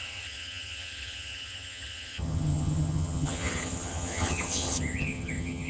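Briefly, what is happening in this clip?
Birds chirping over a steady high hiss.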